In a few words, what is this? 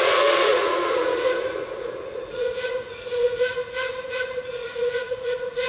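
steam whistle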